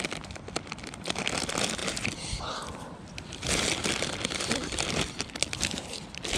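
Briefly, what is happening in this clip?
Irregular rustling and crunching with scattered clicks, coming in uneven bursts.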